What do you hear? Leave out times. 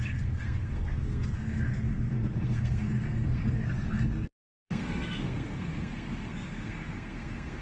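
Steady low engine drone and rumble heard from inside a moving air-conditioned city bus, with some rattling in the cabin.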